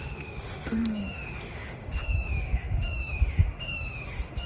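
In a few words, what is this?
hawk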